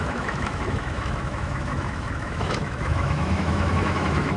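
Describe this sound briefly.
A GMC Sierra 2500 plow truck's diesel engine running as the truck moves, heard outside the cab window.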